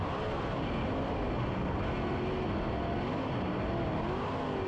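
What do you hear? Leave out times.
410 sprint car's V8 engine heard from onboard the car at racing speed on a dirt oval.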